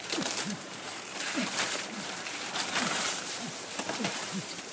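Short, low animal calls repeat about twice a second, each bending in pitch. Under them runs a crackly rustle of leaves and undergrowth.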